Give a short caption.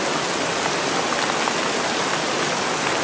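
Steady rain falling: an even, unbroken hiss with no single drops or rumbles standing out.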